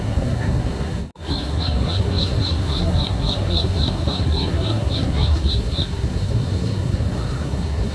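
A bird calling a rapid series of identical short, high notes, about four a second, for around four and a half seconds, over a steady low rumble. The audio drops out completely for a split second just before the calls begin.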